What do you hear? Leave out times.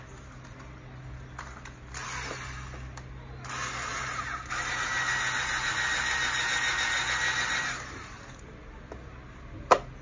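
Cordless drill running in four separate bursts.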